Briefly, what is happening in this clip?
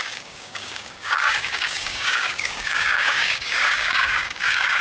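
Hand trowel scraping across wet concrete in repeated strokes as a fresh slab is finished by hand.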